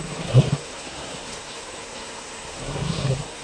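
Felt-tip marker dragging across a styrofoam tray, two short, faint, low rubbing strokes: one about half a second in, the louder, and a longer one near the end.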